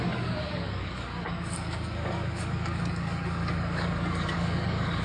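Tractor engine idling steadily, with a single sharp click about one and a half seconds in.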